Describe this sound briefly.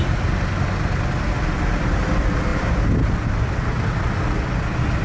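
Engine and road noise from the open rear of a moving songthaew pickup taxi in traffic: a steady low engine drone that swells and eases with the throttle, over tyre and traffic noise.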